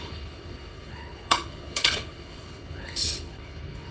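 A ceramic plate knocks twice against a stainless steel mixing bowl, about half a second apart, as chopped chillies are tipped off it. A short scrape follows about three seconds in.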